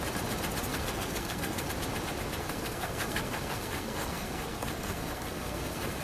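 Graphite pencil shading on drawing paper: rapid back-and-forth scratchy strokes, busiest in the first half, over a low steady hum.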